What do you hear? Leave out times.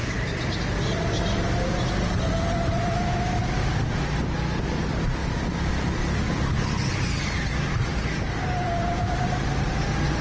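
Indoor go-kart engine running hard, heard from on board the kart, its pitch climbing several times as it accelerates out of the corners over a steady low rumble.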